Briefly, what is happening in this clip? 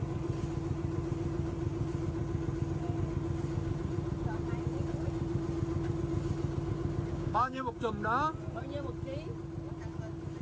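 A small boat engine idling close by: a steady, fast-firing drone with a strong steady hum.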